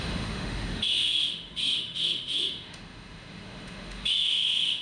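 A high-pitched squeal comes in five bursts: a long one about half a second in, three short ones quickly after, and another long one near the end. Rough background noise runs underneath and drops away about half a second in.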